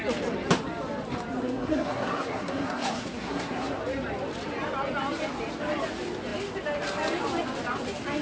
Faberstraße, Salzburg, Österreich - Schranne Salzburg 1
Wochenmarkt in Salzburg, jeden Donnerstag. Weekly market in Salzburg, every Thursday
8 July 2021, 09:45